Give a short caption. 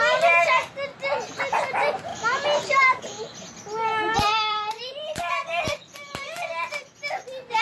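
Young children's high voices singing and shouting excitedly as they play.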